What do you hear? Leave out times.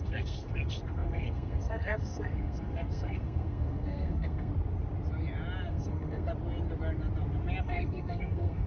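Steady road and engine drone inside a car's cabin at highway speed, with voices talking indistinctly now and then.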